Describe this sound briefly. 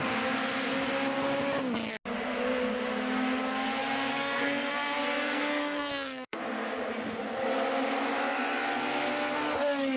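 Hill-climb race cars, including a Simca Rallye saloon, revving hard up a winding road. The engine note climbs and drops again and again through the gear changes, and it cuts off abruptly a few times between passes.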